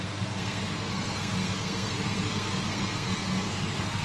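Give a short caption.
A steady low machine hum, like a fan or small motor running, with no clear knocks or scrapes over it.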